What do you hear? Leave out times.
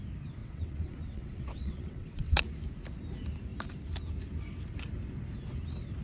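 Knife cutting into a halved jackfruit, with a few sharp clicks over a steady low rumbling noise. Small birds chirp now and then.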